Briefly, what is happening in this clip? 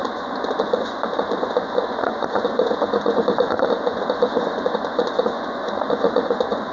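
Citadis Dualis tram-train running along the line, heard from the cab: steady running noise with many small clicks and rattles.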